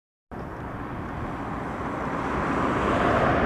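A rushing outdoor noise that starts suddenly after silence, swells steadily louder over about three seconds and then cuts off abruptly.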